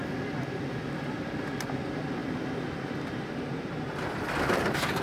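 Cabin noise inside a Boeing 747-8 at landing: a steady rumble of engines and airflow. About four seconds in, a much louder rushing noise surges up as the airliner touches down on the runway and starts to brake.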